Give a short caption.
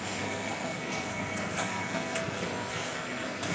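Wood pellet mill running: a steady mechanical drone with a few steady hum tones, and scattered sharp ticks now and then.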